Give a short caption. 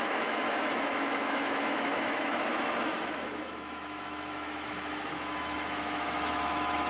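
1K62 screw-cutting lathe starting up.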